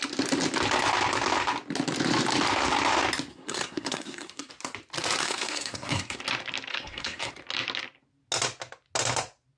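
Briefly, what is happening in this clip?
Hard gumballs clicking and rattling against each other and a small plastic toy gumball machine.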